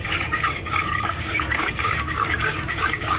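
Steel spoon stirring maida flour batter in a stainless steel mug: a continuous run of light scraping and clinking against the cup's sides.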